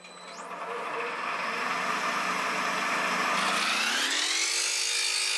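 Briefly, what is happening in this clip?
A turning gouge cutting the inside of a spinning yellow birch bowl on a wood lathe, a continuous scraping hiss of shavings over the lathe's hum.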